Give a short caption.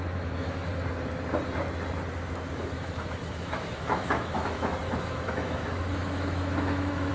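XCMG crawler excavator's diesel engine running steadily under hydraulic load while it loads a dump truck, with repeated knocks and clatter of earth and broken asphalt landing in the steel truck bed.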